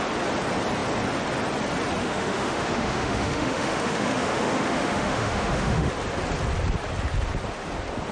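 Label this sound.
wind and water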